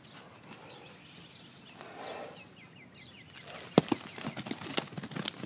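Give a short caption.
Horses trotting and cantering on wet pasture grass: irregular hoofbeats and thuds.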